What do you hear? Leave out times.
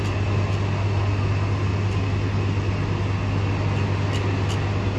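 A steady low hum with an even hiss over it, unchanging throughout, with a few faint clicks.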